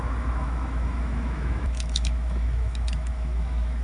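A steady low background rumble, with a few light clicks about two seconds in as a smartphone is handled and its touchscreen tapped.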